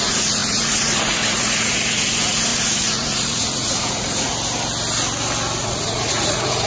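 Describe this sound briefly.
Small Robin engine running steadily at a constant speed, driving the water pump, with muddy water from the hose rushing and splashing over gravel.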